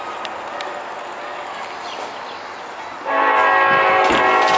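Air horn of an approaching EMD SD70ACe diesel locomotive, starting about three seconds in as one long steady blast after a stretch of quiet outdoor background. A brief sharp thump sounds about a second after the horn starts.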